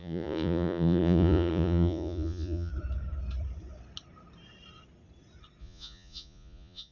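A loud low rumble with a rushing noise for about three and a half seconds, then a few sharp clicks.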